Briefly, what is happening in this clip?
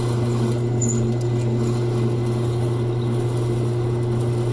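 Wood lathe running at about 450 rpm while a 5/8 drill bit in the tailstock chuck bores through an acrylic pen blank.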